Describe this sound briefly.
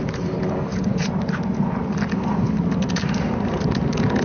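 A sealed foil-type packet of roasted peanuts crinkling as it is handled, in many small sharp crackles over a low background rumble.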